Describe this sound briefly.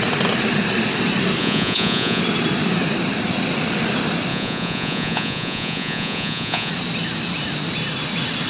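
A screw-on gas canister backpacking stove being lit.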